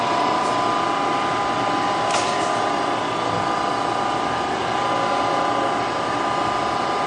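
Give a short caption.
Brown & Sharpe 1236 Micromaster hydraulic surface grinder running, its 5 HP wheel motor and hydraulics giving a steady whine. Later on the grinding wheel cuts steel, adding a hiss that comes and goes as the table traverses back and forth.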